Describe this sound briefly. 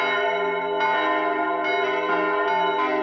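Peal of three swinging bronze church bells, two from the 13th century and one from the Renaissance, tuned F, C and F-sharp and hung in a historic wooden bell frame. The bells strike in overlapping, irregular strokes with long ringing tones.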